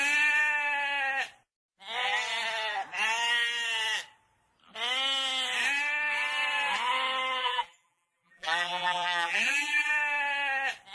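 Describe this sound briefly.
Sheep bleating again and again.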